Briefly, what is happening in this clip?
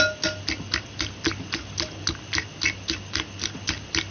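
Raw eggs being beaten in a bowl with a metal utensil.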